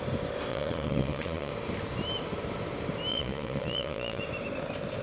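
Wind buffeting the microphone over a steady low hum. From about two seconds in, a bird gives several short high chirps, ending in a quick run of notes.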